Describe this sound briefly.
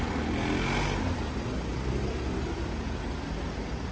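A vehicle passing on a wet street.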